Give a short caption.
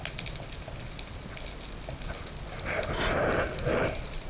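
Muffled underwater sound picked up by a camera in a waterproof housing: water moving and bubbling.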